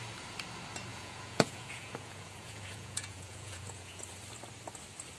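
Metal spoon clinking against a stainless steel bowl and plate as spice mix is scraped into cut fruit: a handful of separate sharp clinks, the loudest a little over a second in.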